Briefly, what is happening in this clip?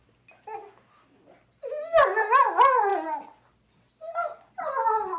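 A dog vocalizing during rough play, in drawn-out calls whose pitch wavers up and down.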